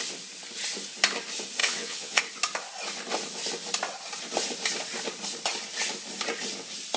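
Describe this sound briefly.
Curry sizzling in a frying pan over a gas flame, with a metal spoon scraping and clicking against the pan as it is stirred. The steady sizzle runs throughout.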